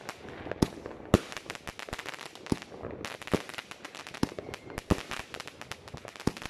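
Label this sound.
firework battery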